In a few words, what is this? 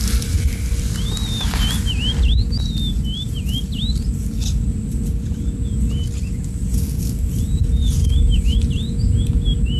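bird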